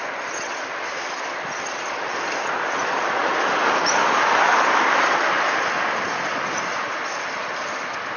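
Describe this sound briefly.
Bicycle riding along a paved street, heard from the moving bike.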